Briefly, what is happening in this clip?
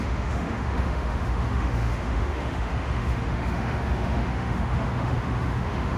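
City road traffic: cars and buses running along a wide, busy road in a steady wash of noise.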